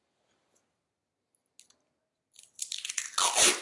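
Masking tape being pulled off the roll in a run of loud ripping strokes, starting about two and a half seconds in after a near-silent start.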